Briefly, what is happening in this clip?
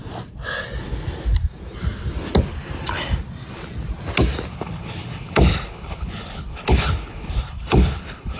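Hatchet chopping into the base of a standing tree trunk.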